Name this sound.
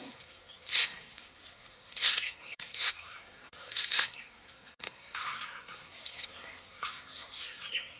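kitchen blade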